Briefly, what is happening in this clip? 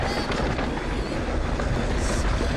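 Mountain bike descending a dirt trail at speed: a steady rush of wind on an action camera's microphone over rumbling tyre and frame noise.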